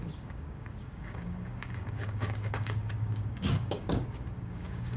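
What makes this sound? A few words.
paper wrapping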